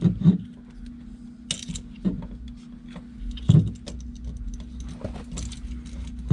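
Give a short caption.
Needle-nose pliers working the wires of a duplex receptacle: irregular metal clicks, taps and rattles as copper wire is hooked around a screw terminal, with a few sharper knocks, over a steady low hum.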